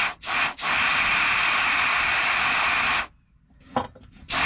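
Compressed air from an air-compressor hose blowing through transmission cooler lines, hissing in blasts: two short ones, a long blast of about two and a half seconds, a pause of about a second, then another blast near the end. The air is clearing leftover cleaner out of the lines and drying them.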